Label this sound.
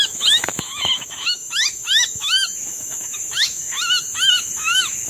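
bird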